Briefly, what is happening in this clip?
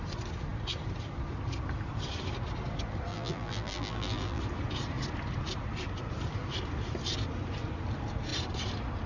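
Three-day-old Shiba Inu puppies nursing and squirming on cardboard: scattered short scratchy clicks and rustles.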